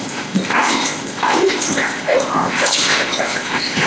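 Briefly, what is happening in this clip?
Boxer-mastiff mix dog whimpering in short, scattered whines, anxious whimpers from a dog frightened of a feather, with brief clicks and scuffles between them.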